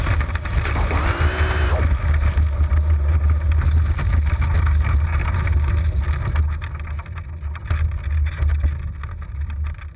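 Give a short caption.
Wind buffeting the onboard camera's microphone and the engineless soapbox cart's wheels rumbling on tarmac as it coasts downhill at speed.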